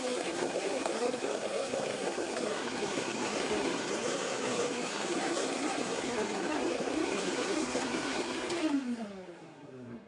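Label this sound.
belt sander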